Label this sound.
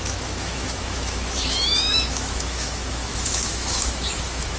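animal call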